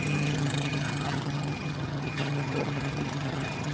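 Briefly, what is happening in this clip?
A vehicle engine running with a steady low hum.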